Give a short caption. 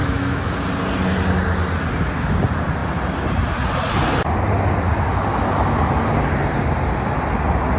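Road traffic on a busy multi-lane road, cars passing one after another.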